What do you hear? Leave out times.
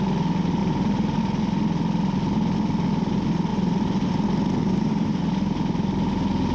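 Cadet wing kart's small engine idling steadily, recorded on board at close range, with no revving.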